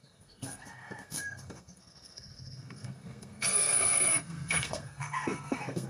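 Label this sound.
cordless driver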